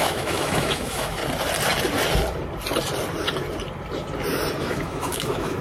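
A person chewing a mouthful of burger, faint, with scattered small clicks.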